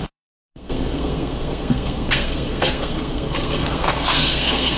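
A bite into a piece of crispy fried chicken coated in sauce, with a wet crunch about four seconds in after a few faint small clicks. The sound cuts out completely for a moment near the start.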